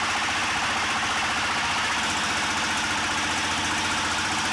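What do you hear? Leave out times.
Single-cylinder ZS1115 diesel engine, its bore enlarged and valves reset for more power, running steadily under load as it drives the boat. The loud, fast, even knock of the single cylinder firing holds without a break.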